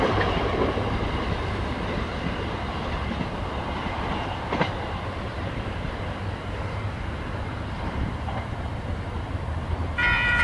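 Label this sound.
train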